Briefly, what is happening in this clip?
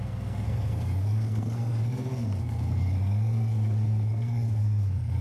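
Engine of a Toyota FJ40 rock-crawler buggy running at low revs under load as it crawls over rocks.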